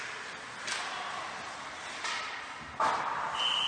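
Ice hockey play in a rink: sticks and puck clacking over skate noise, with one loud sharp crack about three seconds in, like a shot hitting the boards. A referee's whistle then sounds as a steady high blast near the end.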